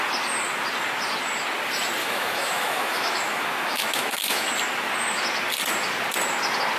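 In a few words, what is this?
vinyl wrap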